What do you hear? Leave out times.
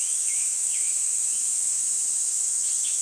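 Small birds chirping in quick runs of short, repeated notes, several times over, above a steady high-pitched hiss.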